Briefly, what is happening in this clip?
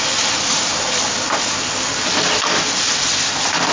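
Ground pork sizzling in a nonstick frying pan while a spatula stirs it, scraping and knocking against the pan in sharp clicks. Over the later part the stirring knocks stop and the sizzle runs on steadily, slowly getting louder.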